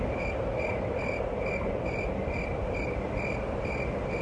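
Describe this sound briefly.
Crickets chirping.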